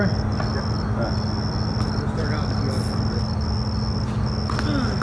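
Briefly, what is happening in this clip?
Insects chirping in a steady high pulsing trill over a low steady hum, with sharp tennis ball strikes off rackets at intervals.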